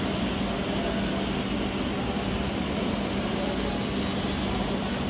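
Wood lathe running steadily while sandpaper is held against the spinning mallet handle: a constant motor hum under an even sanding hiss.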